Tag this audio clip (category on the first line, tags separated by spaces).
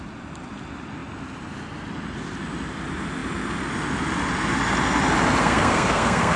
Sound effects > Vehicles
car tampere